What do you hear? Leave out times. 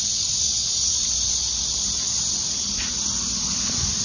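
Steady high-pitched drone of insects in a field, unbroken throughout, over a low rumble.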